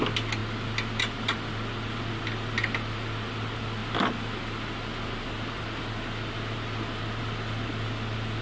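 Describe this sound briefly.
Light clicks and taps of hard plastic as the battery housing and its clips are worked loose by hand.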